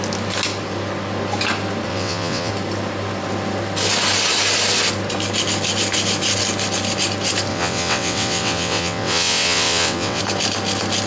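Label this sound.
scraping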